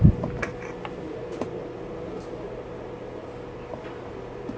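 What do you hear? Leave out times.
Small handling clicks and taps on a workbench.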